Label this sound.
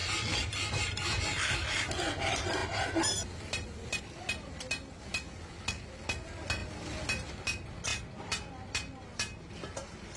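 metal press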